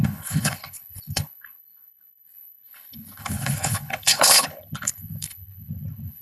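Chef's knife cutting and scraping through a small reef fish (yellow-eye kole) on a plastic cutting board, the blade crackling through scaly skin along the backbone. A louder scrape of the knife against the board comes about four and a half seconds in.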